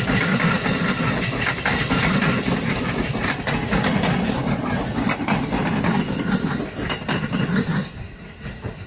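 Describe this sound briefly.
Train passing close by on the tracks, wheels clacking over the rail joints.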